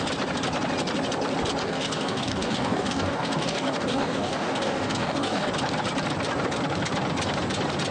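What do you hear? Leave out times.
15-inch gauge miniature steam train hauled by a model SR&RL 2-6-2 locomotive running along the track, with a steady rumble and the clickety-clack of wheels over the rails.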